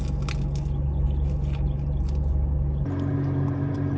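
A person biting and chewing a breakfast sandwich, with small clicks and mouth sounds, over a steady low hum inside a car. About three seconds in, the hum shifts and a steady higher tone comes in.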